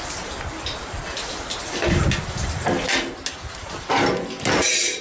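A sheet of metal being slid and positioned on the bed of a 3-in-1 sheet-metal shear for cutting. From about two seconds in come several short, loud metallic scrapes and rattles, the loudest a little past the four-second mark.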